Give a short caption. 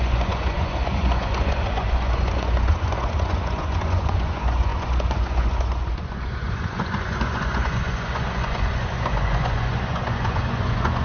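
OO gauge model trains running on the track: a steady low rumble of wheels and motors.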